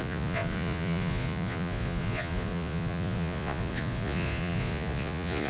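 Light plastic clicks and soft scraping as the engine control module and its connector are worked against the retaining detents of their plastic housing, ending in one sharp, loud snap about five and a half seconds in.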